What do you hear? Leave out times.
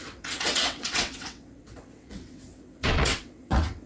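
A kitchen wall cabinet being used as things are put away: several separate knocks and clatters of the door and of items set on the shelf.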